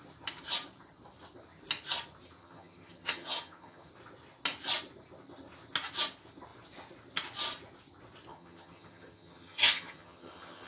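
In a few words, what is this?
spoon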